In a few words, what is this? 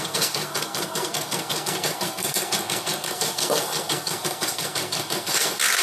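embroidery machine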